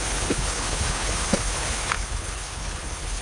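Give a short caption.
Hikers' footsteps on a rocky dirt trail, a few light taps and scuffs, over a steady rushing hiss.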